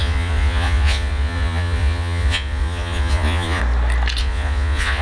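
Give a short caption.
Close-miked eating of chicken wings: biting into the meat and chewing, with many short wet clicks from the mouth scattered throughout, over a steady low hum.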